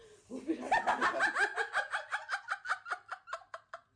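Women laughing together: a long run of quick, high-pitched laughs starting about half a second in and fading off toward the end.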